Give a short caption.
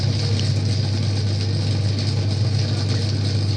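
Homemade compressor prototype running: a steady low hum with mechanical noise on top, unchanging throughout.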